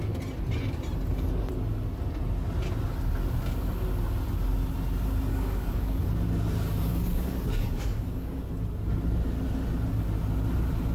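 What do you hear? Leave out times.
Semi truck's diesel engine running steadily at low speed, heard from inside the cab, with a few short clicks and rattles.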